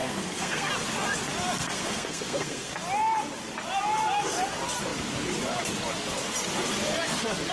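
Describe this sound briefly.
Several voices talking over one another near the microphone.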